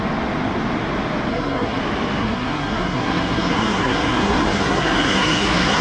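Madrid Metro Series 9000 train approaching through the tunnel and running into the station. Its rumble grows steadily louder, and near the end a whine of several tones comes in, falling slightly in pitch.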